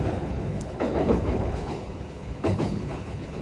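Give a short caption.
Passenger train running at speed, heard from inside the carriage: a steady low rumble of wheels on rails, with occasional short clacks.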